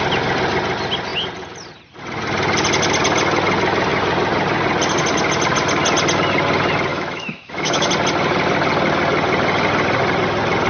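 Small battery-powered electric motor of a toy tractor-and-trolley model running with a steady whir, cutting out briefly twice, about one and a half seconds in and again about seven seconds in.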